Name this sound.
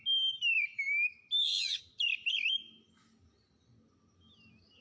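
magpie-robin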